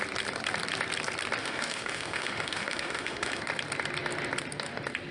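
A small audience applauding: many scattered, irregular hand claps.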